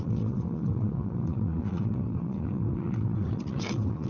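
People eating by hand: chewing and crunching, with a few sharp clicks and knocks of bowls being handled, the clearest about three and a half seconds in, over a steady low rumble.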